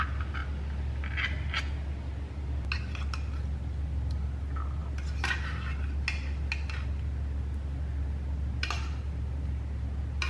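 Metal spoon scraping and clinking against an open tuna can and a ceramic bowl as the tuna is spooned out, in scattered short clinks and scrapes over a steady low hum.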